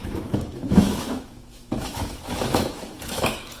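A plastic drawer being pulled open and the items inside handled: faint scraping, light knocks and paper rustling.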